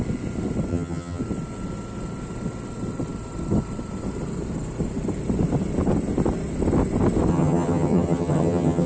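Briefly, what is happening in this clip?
A vehicle driving along a wet road.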